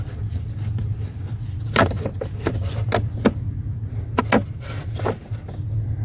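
Plastic cabin-filter cover being handled and pushed into its housing under a VW Passat B8 dashboard: about five sharp plastic clicks and knocks between about one and a half and four and a half seconds in, two of them close together near the end, over a steady low hum.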